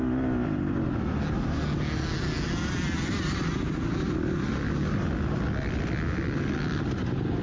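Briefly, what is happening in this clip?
Motocross bike engine ridden hard from the rider's seat, revving up on the straights and dropping back into the corners, its pitch rising and falling over and over.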